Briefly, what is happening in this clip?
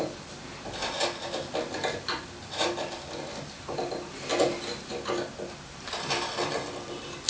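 Hand knife paring wood in short, irregular scraping strokes, trimming the shoulder of a turned knob's tenon down to a pencil line so that no raw tenon shows.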